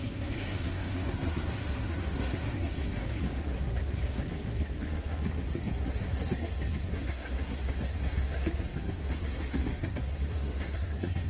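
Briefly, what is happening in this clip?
Canadian Pacific freight train rolling past close by.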